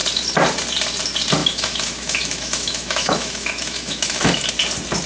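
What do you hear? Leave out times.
Shallots sizzling in hot vegetable oil in a stainless sauté pan, a steady hiss.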